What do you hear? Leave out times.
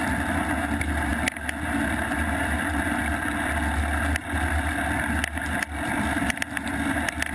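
Loud, steady rumble and rattle picked up by an action camera clamped to a bicycle fork while the knobby front tyre rolls over a snowy trail. The harsh rattling comes from a small loose part inside the camera, which the owner blames for the unpleasant sound.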